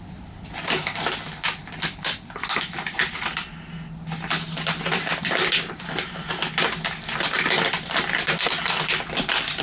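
Plastic packaging crinkling and rustling as it is handled, a dense run of quick, irregular crackles and clicks that starts about half a second in.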